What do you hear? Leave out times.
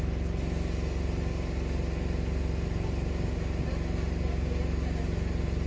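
An engine running steadily at an even speed, with a strong low hum.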